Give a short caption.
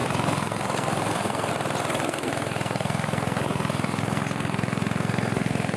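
Homemade go-kart's 8 HP single-cylinder snowblower engine running steadily as the kart slides around on gravel.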